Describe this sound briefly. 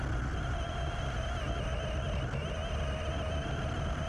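Brushless motors of a 5-inch FPV freestyle quadcopter (EMAX RS2205S 2300KV motors spinning DAL Cyclone 5046 props) whining as it flies.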